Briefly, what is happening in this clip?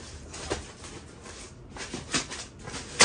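Handling noises while an electric bike is unpacked and assembled: scattered knocks and clatters of parts and packaging.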